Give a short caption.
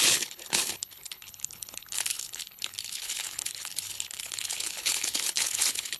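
Crinkling of a clear plastic bag as it is handled and opened around a set of makeup brushes. It comes in bursts.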